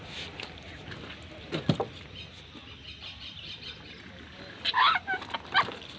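Chickens squawking in short calls: one falling squawk about one and a half seconds in and a quick run of calls near the end.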